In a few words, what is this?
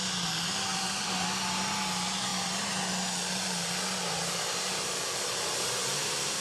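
tractor engine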